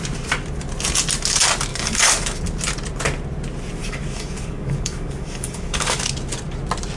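A sports card pack's wrapper crinkling and tearing in a few quick rustles about one and a half seconds in, followed by fainter rustling as the cards are handled.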